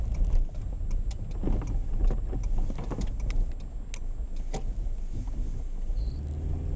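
Cabin sound of an Opel Kadett E Caravan rolling slowly over snow: low engine and road rumble with scattered sharp clicks and crackles, settling into a steadier engine hum near the end.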